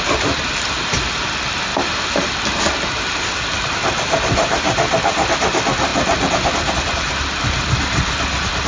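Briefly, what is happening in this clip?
Wax crayon scribbling back and forth on thick paper in quick, even strokes, faint, with a couple of light clicks as crayons are handled.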